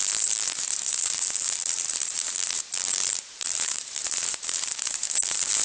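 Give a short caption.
Dense crackling and rustling of footsteps on dry leaves and brush, with vegetation scraping against a body-worn camera.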